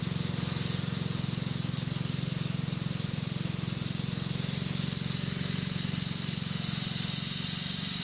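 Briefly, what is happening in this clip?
A 1967 Wheel Horse Lawn Ranger's 6 HP Tecumseh H-60 single-cylinder engine running steadily, driving a 32-inch snowthrower as it throws snow.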